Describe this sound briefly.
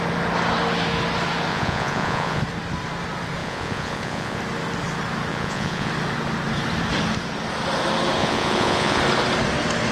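Federal Signal Thunderbolt 1000T civil defense siren sounding, a steady tone that swells and fades.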